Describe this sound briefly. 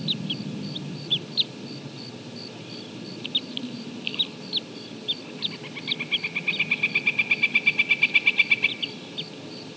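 Bald eagle nest sounds.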